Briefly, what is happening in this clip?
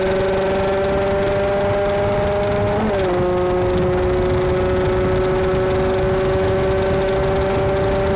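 Kawasaki KR-R 150's two-stroke single-cylinder engine at full throttle, pulling up through the gears.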